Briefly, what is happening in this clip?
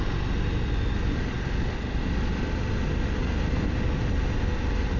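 Wind rushing over a helmet-mounted microphone on a motorcycle under way, with the 2023 KTM 1290 Super Adventure S's V-twin engine running underneath, its pitch drifting gently up and down with the throttle.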